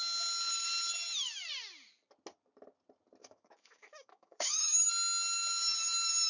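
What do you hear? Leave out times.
Oscillating multi-tool cutting drywall at the corners of an access hole.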